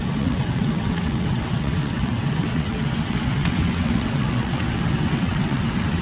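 Steady low rumble of outdoor background noise with a faint hiss above it, unchanging throughout, with no distinct knocks, calls or other events.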